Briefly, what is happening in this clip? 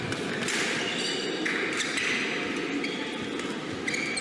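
Badminton rally: rackets striking the shuttlecock, with short high squeaks of court shoes on the floor between the hits.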